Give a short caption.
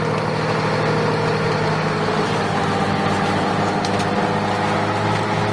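Engines of armored tracked military vehicles running, a steady heavy engine note whose pitch drifts slowly up and down.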